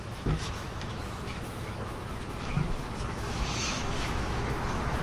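Light knocks and scrapes of metal inside a Big Green Egg ceramic kamado grill as the drip pan is worked out from under the grate, over a steady rushing background noise.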